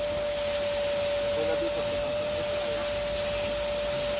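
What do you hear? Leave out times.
Vacuum cleaner running steadily, a constant whine with a hiss, while it cleans inside a car.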